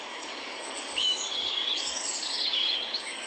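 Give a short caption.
Many small birds chirping and trilling all through, over a steady hiss.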